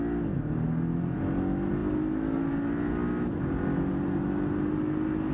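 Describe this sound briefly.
Porsche 718 Cayman's 2.0-litre turbocharged four-cylinder, with no sports exhaust and no petrol particulate filter, heard loud from inside the cabin under full-throttle acceleration towards 7,000 rpm. The pitch climbs.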